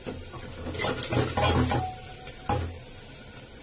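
Metal ladle clinking against steel cookware: a quick run of clinks about a second in, a short metallic ring, then one more clink near the end.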